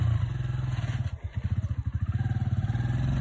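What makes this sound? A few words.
dirt bike engine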